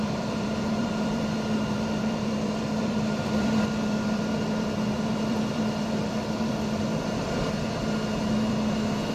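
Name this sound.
back-up alarm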